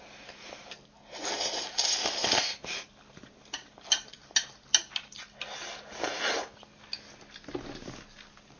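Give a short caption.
Eating at a table: chopsticks and tableware clicking and clinking.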